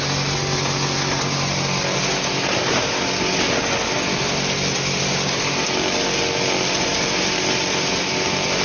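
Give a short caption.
IPR-500 shredder running and chopping big bags into strips.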